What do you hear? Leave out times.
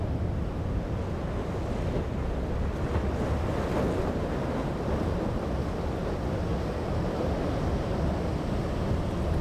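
Rough surf breaking and rushing in an inlet, with wind buffeting the microphone.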